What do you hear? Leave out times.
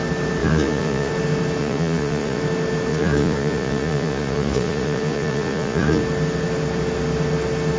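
Laser cutter running as it cuts slots into plywood.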